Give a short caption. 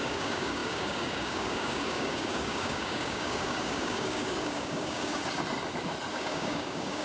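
Kintetsu electric commuter train running past at speed, its wheels clattering over the rail joints.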